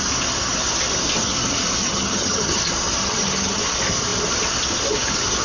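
Kitchen faucet running steadily, the water splashing over a glass microwave plate held under it and into a stainless steel sink as the plate is rinsed.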